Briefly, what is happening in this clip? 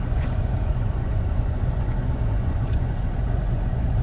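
Car engine running with a steady low rumble, heard from inside the car's cabin.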